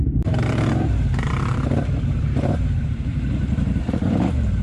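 Quad ATV engine running under load, revving up in short pulses, with scattered clattering knocks from the machine jolting along the ruts.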